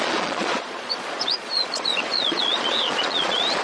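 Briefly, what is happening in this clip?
Steady splashing of a pond fountain's water jet.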